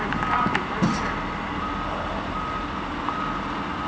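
Truck engine running with a backup alarm's steady tone switching on and off over it, and a brief noise about a second in.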